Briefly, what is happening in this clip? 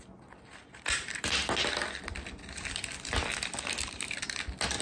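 Close handling of a plastic toy ball and its packaging: clicks and crackles of plastic pieces being pried apart and a paper leaflet rustling.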